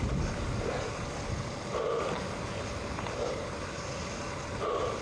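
Steady rush of airflow and aircraft engine noise at the open door of a jump plane at altitude, with a few brief muffled sounds about two seconds in and near the end.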